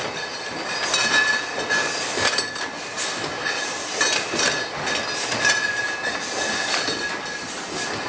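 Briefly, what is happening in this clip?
Wine bottling line running: the conveyor and bottle-labelling machine clatter steadily as glass wine bottles clink through it, with a high steady whine that comes and goes.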